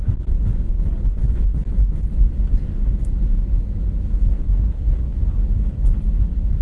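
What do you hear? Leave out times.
Steady low rumble inside an airliner's cabin as it taxis after landing: jet engines idling and wheels rolling on the taxiway.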